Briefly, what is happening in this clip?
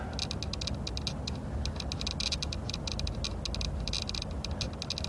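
A steady, dense chorus of fast ticking calls from night-calling creatures.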